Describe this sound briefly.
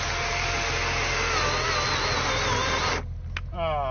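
A DeWalt 60-volt brushless battery chainsaw cutting through a large ash log, its motor whining in and out of the cut. A tractor engine idles underneath with a steady low hum.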